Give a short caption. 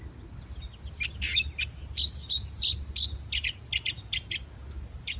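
A songbird singing: quick, varied runs of short high notes in two long phrases.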